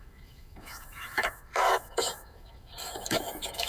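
Light handling sounds of soldering tools on a workbench: a few soft knocks and clicks, the loudest a little under two seconds in, with some rustling near the end.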